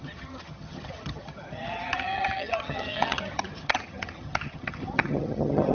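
Players' raised voices calling out across an outdoor handball game, loudest between about two and three and a half seconds in, followed by a few sharp knocks of ball play.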